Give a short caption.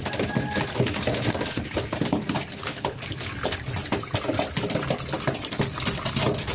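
Several pigeons drinking from a plastic drinker: a dense, irregular run of light clicks and taps from beaks and feet against the plastic and the floor.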